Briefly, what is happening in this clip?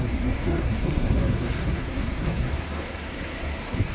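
Steady low machine hum with an even hiss from workshop machinery running.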